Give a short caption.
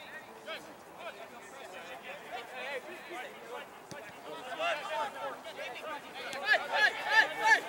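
Players on a soccer pitch shouting to one another, unintelligibly, during match play.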